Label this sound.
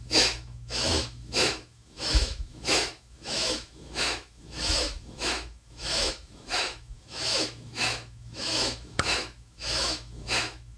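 breathing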